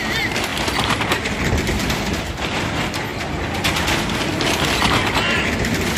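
Cars circling the vertical wooden wall of a well of death: steady engine noise and the rumble of tyres running over the planks. A short warbling tone sounds at the very start.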